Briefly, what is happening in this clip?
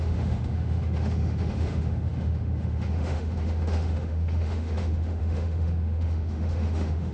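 Cabin noise inside a moving Zhong Tong LCK6180GC articulated bus: the steady low drone of its Doosan GL11K CNG engine and drivetrain with road noise. Scattered rattles and knocks come from the cabin fittings.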